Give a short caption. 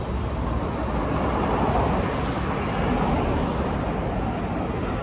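Steady road traffic noise from cars driving past on a busy city avenue.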